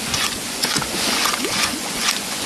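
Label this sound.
fishing tackle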